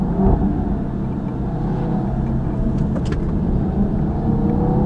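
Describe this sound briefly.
2017 Audi TT RS's turbocharged five-cylinder engine through its sports exhaust.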